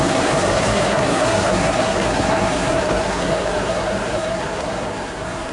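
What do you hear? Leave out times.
A truck engine running close by with even low pulsing, a steady whine held over it.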